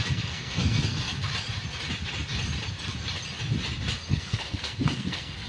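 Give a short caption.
Loaded freight wagons of a goods train rolling past on the track: a steady low rumble of steel wheels on the rails, with faint irregular clicks as they cross rail joints.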